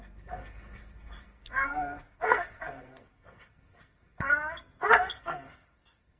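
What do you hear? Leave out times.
Pit bull whining in short, high cries that fall in pitch, about five of them.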